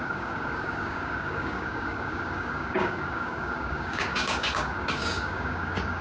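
A deck of tarot cards being handled and shuffled by hand: a single card tap about three seconds in, then a quick run of card clicks about a second later, over steady background hiss.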